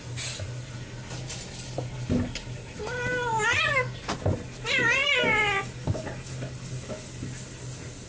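A cat meowing twice during a play fight between a mother cat and her kitten: two drawn-out calls, each rising and falling in pitch, about a second apart, with a sharp knock between them.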